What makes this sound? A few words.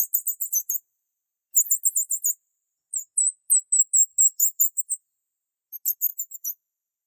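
chirping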